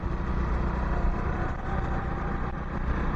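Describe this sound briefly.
Go-kart engines at race speed, heard from on board the kart: the engine note climbs slowly along the straights and falls back for the corners, several times over, under a heavy low rumble.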